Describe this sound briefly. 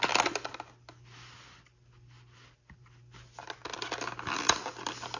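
Small toy packaging being handled and opened by hand: scattered clicks and scrapes.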